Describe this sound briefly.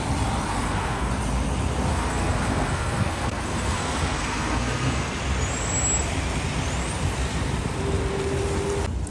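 Road traffic.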